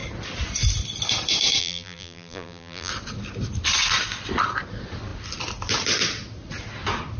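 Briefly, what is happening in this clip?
Glitter and sprinkles rattling and trickling out of small plastic containers, mixed with clicks and taps of plastic being handled.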